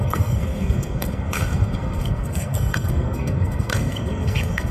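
Pickleball rally: paddles striking the ball four times, about a second apart, each a sharp pop with a short ring, over a steady low rumble.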